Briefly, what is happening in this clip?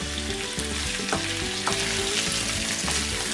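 Raw chicken pieces sizzling in hot oil in a nonstick frying pan with sautéed onion and garlic.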